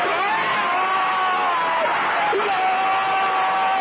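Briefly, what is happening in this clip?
A football commentator's goal call.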